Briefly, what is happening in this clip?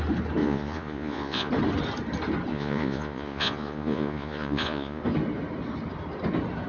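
A JR Hokkaido local diesel railcar running at speed, heard from inside the passenger cabin: a steady rumble of wheels and engine with irregular clacks as the wheels pass over rail joints.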